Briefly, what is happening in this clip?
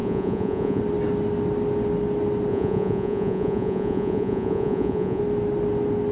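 Airbus A320 cabin noise from a window seat by the wing, during the descent: the jet engines and the airflow past the fuselage make a steady rush with a constant humming tone. Nothing changes throughout.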